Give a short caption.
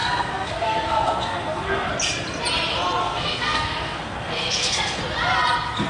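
A basketball bouncing on a hardwood gym floor, with many sharp knocks scattered among the talk of spectators, all echoing in a large gymnasium.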